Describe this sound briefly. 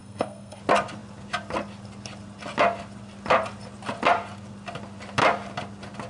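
Irregular light clicks and clinks of a small wrench loosening the float bowl nut on a lawn mower carburetor, and of the metal bowl and tool touching an aluminium foil drip tray, over a faint steady hum.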